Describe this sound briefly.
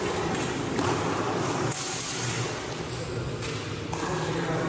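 A loud steady rushing noise with a low hum fills a reverberant hall. Over it come a few dull thuds and a metallic ping from two fencers sparring in padded gear with steel feder longswords, as they close into a grapple and break apart.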